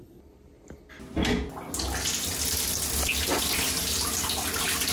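Bath tap running into a bathtub, filling it with a steady rush of water that starts about one and a half seconds in.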